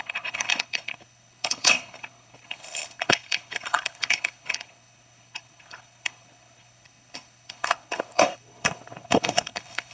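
An irregular run of short, sharp mechanical clicks and clacks, with a quiet stretch in the middle and the loudest click near the end. A faint steady hum sits underneath.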